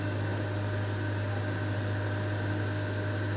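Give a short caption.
Sugar pulverizer machine running steadily while it grinds granulated sugar fed into its hopper. A strong low hum with a steady whine above it.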